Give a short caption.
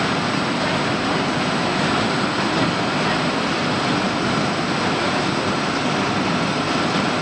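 Waste-to-oil plant machinery running: a loud, steady, even mechanical noise with a faint high whine, from the electric motor and pump unit and the equipment around it.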